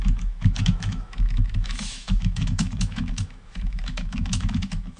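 Typing on a computer keyboard: a run of irregular keystrokes, with a low hum underneath.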